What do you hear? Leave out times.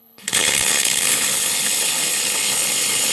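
MIG welding arc crackling as a bead is laid along a steel chassis joint.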